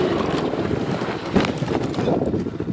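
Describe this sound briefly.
A go-kart's small single-cylinder engine running under load as the kart drives and slides through snow, mixed with heavy wind noise on the microphone.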